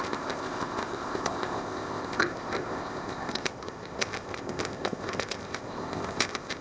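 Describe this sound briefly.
A bicycle rolling over a concrete sidewalk, recorded from a bike-mounted camera.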